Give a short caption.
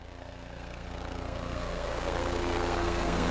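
A running engine.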